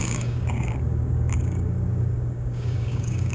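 Dwarf tabby kitten purring steadily as it is stroked, a continuous low rumble with a few faint rustles of fur under the hand.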